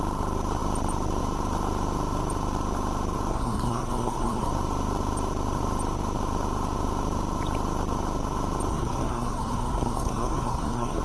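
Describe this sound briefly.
Sewer CCTV inspection equipment running: a steady, engine-like drone with several constant whining tones above it, and a few faint ticks.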